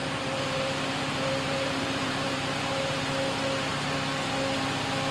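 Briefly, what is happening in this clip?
Diesel-electric locomotive working hard in notch 8 (full throttle) up a steep 3.3% grade: a steady engine drone with a constant deep hum.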